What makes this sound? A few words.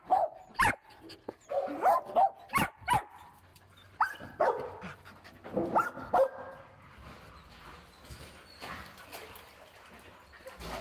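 dog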